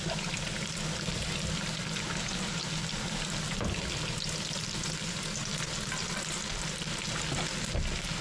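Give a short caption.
Potato cakes sizzling in hot vegetable oil in a frying pan, a steady crackling hiss. A metal spatula scrapes and clicks against the pan a few times as the cakes are lifted and flipped.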